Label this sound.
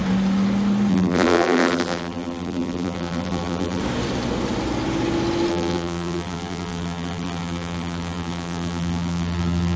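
supercar engine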